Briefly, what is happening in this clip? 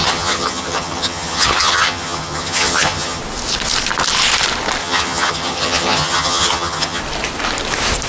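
Thin Bible pages rustling and being turned over as the verse is looked up.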